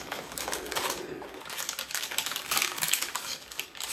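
Packaging crinkling and rustling as it is handled and opened: a soft, irregular run of crackles and clicks.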